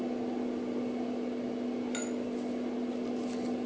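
Steady electrical hum, a single low tone with a fainter one an octave above, unchanging throughout. It is broken only by a faint light tick about halfway through and a few fainter ticks just after.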